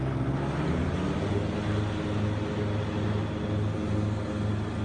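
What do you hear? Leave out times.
Grasshopper 325D mower's diesel engine running with its Power Vac blower.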